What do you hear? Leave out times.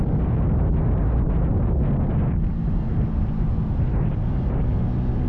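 Vitacci XMT 250 motorcycle engine running steadily at highway cruising speed, under heavy wind rush and buffeting on the microphone.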